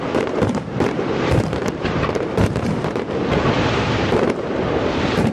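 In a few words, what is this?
fireworks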